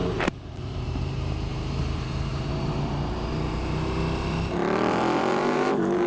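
KTM 1290 R Super Duke's V-twin engine through a LeoVince LV-10 slip-on exhaust, pulling under way: a brief break in the sound about half a second in as it shifts up, then the pitch climbs slowly; near five seconds the sound changes and rises again, with another short break near six seconds.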